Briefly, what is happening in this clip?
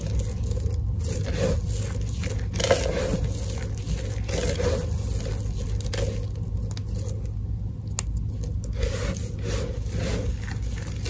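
Hands raking, scooping and squeezing a heap of crushed dry bar soap chips, a continuous dense crunching and crackling of small soap pieces rubbing and breaking against each other.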